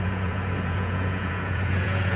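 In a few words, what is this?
combine harvester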